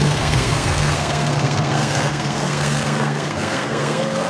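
Demolition derby cars' engines running together in a steady drone, over the general noise of the arena.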